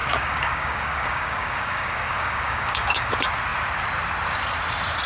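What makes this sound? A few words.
teapot lid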